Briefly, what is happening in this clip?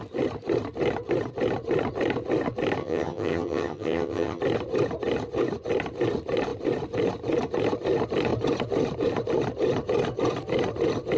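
Homemade pump drill with a wooden flywheel, its bit grinding into a hard steel planer blade. A fast, rhythmic rasping scrape rises with each pump stroke of the crossbar.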